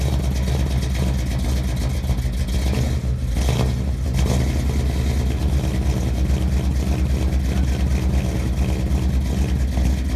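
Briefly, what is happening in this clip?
Chevrolet 327 small-block V8 in a 1962 Impala SS running steadily with an even exhaust note, among its first runs after decades off the road.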